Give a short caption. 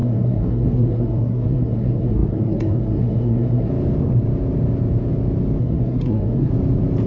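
Cabin drone of a stock Golf 7 GTD's 2.0-litre four-cylinder turbodiesel under way, over steady road and tyre noise. The engine note holds one steady pitch for long stretches and shifts to a new pitch a few times.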